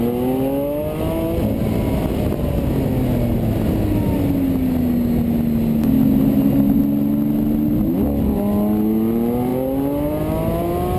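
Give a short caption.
Lamborghini Aventador LP700-4's V12 engine and exhaust, heard close up at the car's rear. It accelerates in several pulls, rising in pitch with brief breaks at the upshifts, and falls away in long glides as the car slows between pulls.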